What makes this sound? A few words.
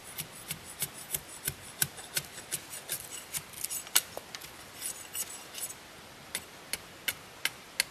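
hand tool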